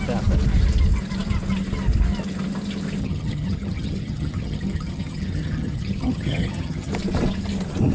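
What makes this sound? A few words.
cast net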